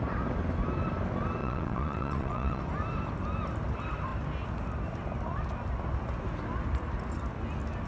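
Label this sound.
calls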